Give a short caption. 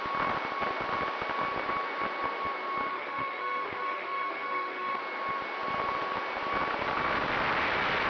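FPV quadcopter's motors and propellers running in flight, heard through the onboard camera's microphone: a steady high whine over a wash of prop and wind noise.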